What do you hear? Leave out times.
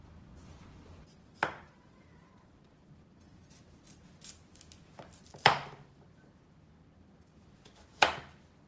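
Santoku knife cutting potato and carrot on a wooden cutting board.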